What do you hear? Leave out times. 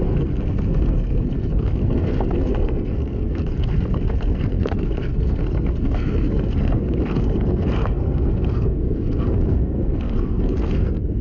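Mountain bike descending a rough gravel and dirt trail at speed: a loud, steady rush of wind on the microphone over tyre noise, with scattered sharp clicks and clatter from stones and the bike over rough ground.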